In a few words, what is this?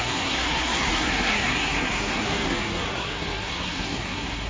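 truck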